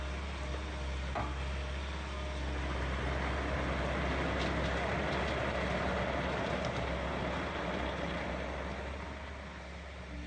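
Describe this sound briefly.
Diesel engine of a tracked Mecalac excavator running while it drives and works its boom and log grapple.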